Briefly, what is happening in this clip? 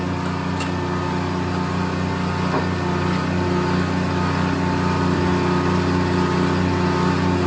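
Engine powering a circular sawmill, running at a steady speed with a constant drone.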